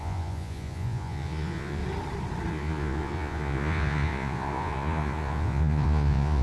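Thunder rolling as a low rumble that slowly builds, loudest near the end.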